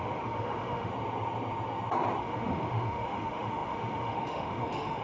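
One sharp metal knock a little before halfway, then two lighter clicks near the end, as the opened cast gearbox head of an Electrolux BMX e80 dough mixer is worked on by hand, over a steady background hum.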